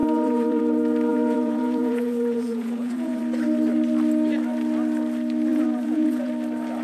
Te Atatu Peninsula, Auckland, New Zealand - Dawn Opening Ceremony
Dawn opening ceremony for the 2016 Harbourview Sculpture Trail
5 March